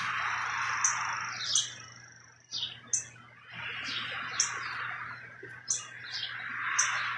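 Small birds chirping with short, quick, high calls, over a louder hissing wash that swells and fades about three times.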